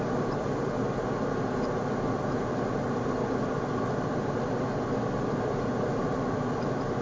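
Rack storage server running with its Noctua fans at full speed: a steady, even whoosh of fan air and hum, with no changes in speed.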